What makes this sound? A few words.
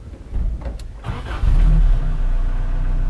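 truck engine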